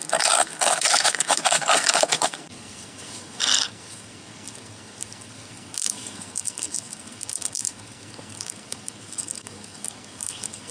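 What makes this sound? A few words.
plastic container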